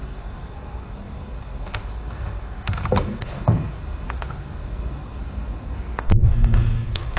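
A few light mouse clicks and key taps, then about two-thirds of the way in a sudden very loud pop with a split-second dropout and a low thump that dies away over about a second: the glitch of a screen recording being paused and resumed.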